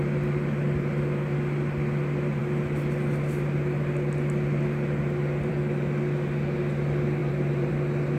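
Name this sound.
machine hum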